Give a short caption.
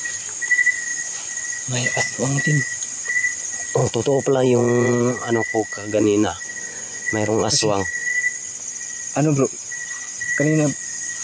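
Night insect chorus of crickets trilling steadily and high-pitched.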